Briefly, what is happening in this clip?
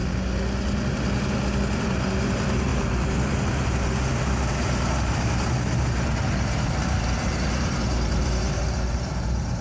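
Diesel engine of a 2005 International 4300 water truck running as the truck is driven around, a steady low drone whose pitch shifts as the throttle changes.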